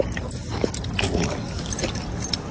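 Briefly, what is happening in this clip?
American Pit Bull Terrier gnawing a raw meaty bone, with irregular clicks and the jangle of its metal chain and collar clip as it moves its head.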